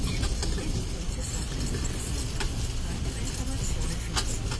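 Steady low engine rumble and road noise inside a slow-moving tourist tram, with a few short clicks and rattles.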